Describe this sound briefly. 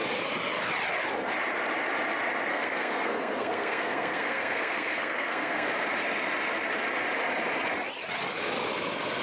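Gas torch burning with a loud, steady rushing noise as it heats torch-on bitumen roofing membrane.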